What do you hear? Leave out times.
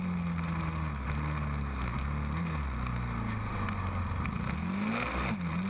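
Quad (ATV) engine heard from the machine itself, running hard at high revs under load on soft dune sand.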